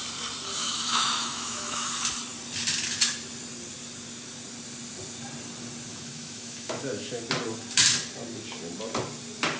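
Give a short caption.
High-speed dental air-turbine handpiece whining over a hiss of air, water spray and suction as it drills out the filling over an implant crown's screw-access channel.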